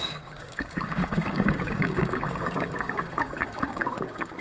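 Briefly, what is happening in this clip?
Scuba diver breathing through a regulator underwater.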